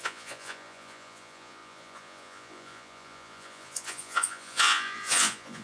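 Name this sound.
hole punch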